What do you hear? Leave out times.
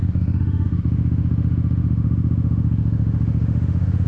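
Yamaha R7's parallel-twin engine running at low revs, with two clusters of sharp throttle surges.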